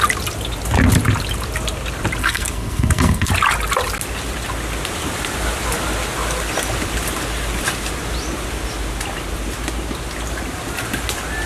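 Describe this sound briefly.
Water splashing and sloshing in a basin as hands rub and rinse red cabbage and lettuce, in irregular splashes and drips.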